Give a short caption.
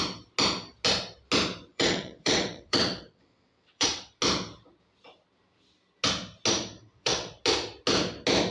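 Hand hammer striking a chisel into a plastered masonry wall.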